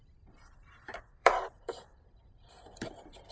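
Light handling sounds of soldering tools on a workbench: a few soft knocks and clicks, the loudest a little under one and a half seconds in, with some rustling near the end.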